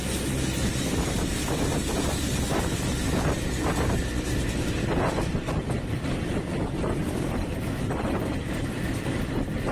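ATV (quad bike) engine running steadily while the quad is ridden along a road.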